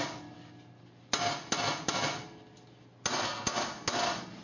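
Small hammer striking the lip of a rusted-in steel axle seal in a Ford 7.5-inch rear axle tube, to loosen it. The sharp metallic clangs come in quick groups of three, about seven in all, and each rings out briefly.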